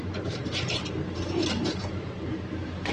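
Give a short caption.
Kitchen tongs clicking and scraping as fried breaded chicken fillets are picked up and dropped into a glass baking dish. The sharp taps are scattered and irregular.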